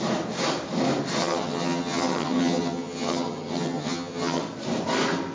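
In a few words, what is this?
scraping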